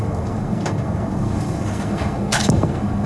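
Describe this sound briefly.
Steady low hum heard inside a moving gondola lift cabin.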